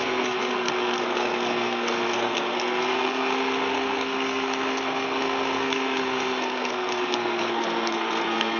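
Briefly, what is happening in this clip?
Tandem paramotor trike's engine and propeller running steadily in flight, its pitch rising and falling a little.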